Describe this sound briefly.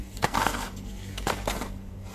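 Bristle paintbrush sweeping dry rust flakes across a wooden workbench: a series of short brushing swishes with crackling and scraping of the flakes.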